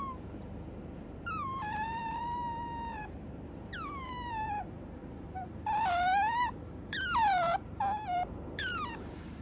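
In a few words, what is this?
otter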